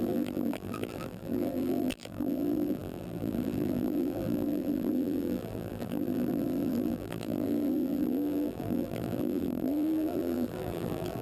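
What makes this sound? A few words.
motorcycle engine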